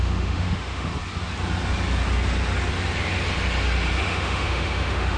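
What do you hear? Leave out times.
Steady low motor hum with an even background hiss.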